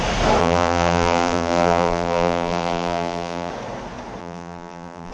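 Rumbling road and engine noise of a car, heard from inside the cabin, growing fainter over the last few seconds.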